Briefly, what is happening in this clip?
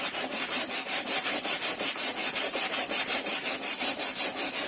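Sandpaper rubbing over the wooden planked hull of a model ship in quick, even back-and-forth strokes.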